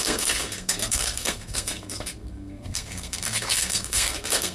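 Foil wrappers of Optic football card packs crinkling and tearing as a pack is handled and ripped open by hand: a dense run of crackles with a short lull about halfway through.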